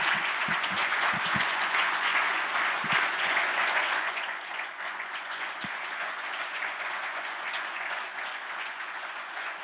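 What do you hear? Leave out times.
Audience applauding.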